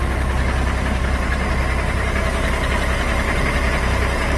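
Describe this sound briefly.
Newly installed MerCruiser 4.3 Vortec V6 sterndrive engine running steadily out of the water on flush muffs.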